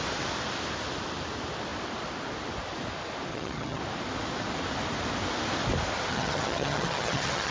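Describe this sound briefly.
Lake Superior surf driven by storm winds, breaking and washing ashore in a steady rushing hiss.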